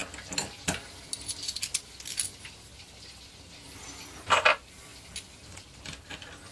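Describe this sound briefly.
Light metal clinks and clicks of steel bicycle cassette sprockets and spacers being slid onto a greased freehub body, coming in scattered short bursts.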